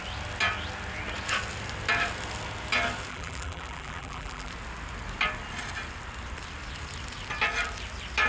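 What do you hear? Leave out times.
Egg batter with shredded vegetables sizzling as it fries on a steel flat-top griddle.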